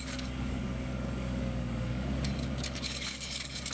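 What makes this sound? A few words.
skid steer loader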